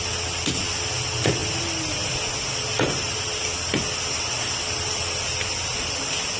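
Four chops of a butcher's cleaver through goat meat onto a wooden log chopping block, spaced about a second apart in the first half, the third the loudest, over a steady high hiss.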